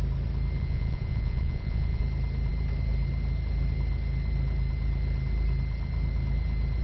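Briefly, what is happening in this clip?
Cessna 182 Skylane's piston engine and propeller running steadily at low taxi power, a constant low drone.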